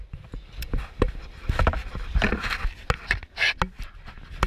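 Irregular knocks and rubbing scrapes of gloves and a jacket sleeve against a body-worn action camera, with skis and poles scraping on packed snow while shuffling forward.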